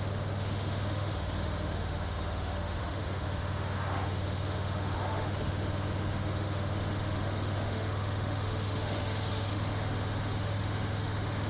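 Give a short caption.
1930 BSA 770 cc V-twin motorcycle engine running steadily under way at about 40 mph.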